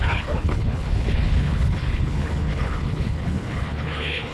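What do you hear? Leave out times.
Wind buffeting the microphone, a rough low rumble.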